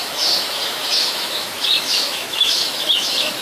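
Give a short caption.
Small birds chirping.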